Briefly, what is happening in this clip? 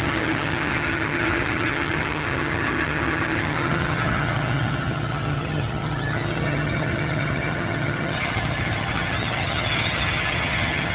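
Massey Ferguson 260 tractor's diesel engine running steadily under load, driving a thresher whose drum and fan add a continuous whirring din.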